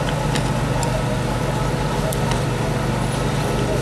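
Steady low background hum of a street, with a few faint clicks.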